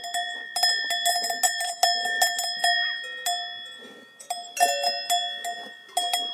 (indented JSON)
{
  "title": "tondatei.de: kuhglocke und mampfen auf dem petite ballon, vogesen",
  "date": "2010-06-06 11:45:00",
  "description": "kuhglocke, gras, berg",
  "latitude": "47.98",
  "longitude": "7.13",
  "timezone": "Europe/Berlin"
}